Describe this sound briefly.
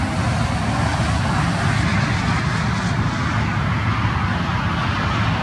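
Steady, even hiss and rumble of distant road traffic, with no distinct events.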